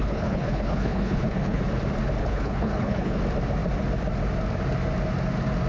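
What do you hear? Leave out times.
Cat D6T LGP crawler dozer's diesel engine running steadily under load as the blade pushes a load of dirt.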